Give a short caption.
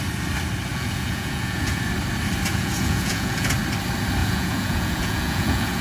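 Tractors pulling Krone big square balers through straw swaths: diesel engines running steadily under load together with the balers' machinery, a dense steady rumble.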